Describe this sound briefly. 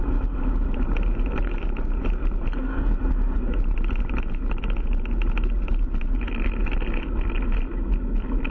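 Giant Stance 1 mountain bike riding along a dirt forest trail, heard through a camera mounted on the bike: a constant rumble of tyres on the dirt and wind on the microphone, with frequent small rattles and knocks as the bike goes over bumps.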